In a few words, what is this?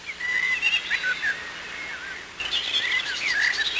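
bird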